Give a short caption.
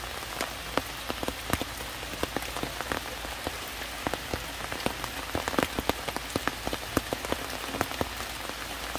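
Steady rain falling on leaves and rock, an even hiss dotted with many sharp ticks of single drops striking.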